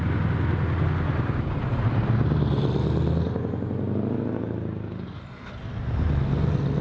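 Scania V8 truck engine running loud and deep as the tractor unit hauls a silo tanker trailer past. Its note sinks briefly near the end, then comes back up.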